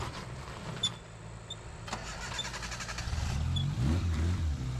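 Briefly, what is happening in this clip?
Suzuki Samurai rock crawler's engine running at low revs as it crawls over concrete obstacle blocks.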